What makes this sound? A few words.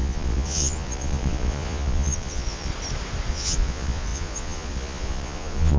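wind noise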